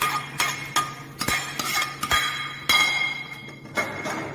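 A steel ladle knocks and scrapes against a steel pan, scooping out a cooked vegetable mixture. It makes about ten sharp metallic clinks at an uneven pace, each with a brief ring.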